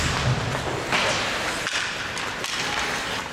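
Several thuds and knocks from ice hockey play, over the rink's steady hiss.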